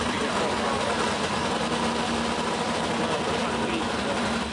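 Engine of a four-wheel-drive pulling truck, an older Ford pickup, running loud and steady as the truck creeps forward hooked to the pulling sled.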